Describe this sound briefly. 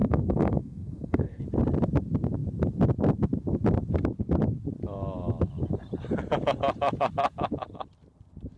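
Wind buffeting the microphone: a loud, gusting rumble with constant flutter.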